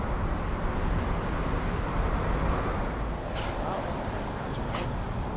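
Street traffic noise: a steady low rumble of passing vehicles.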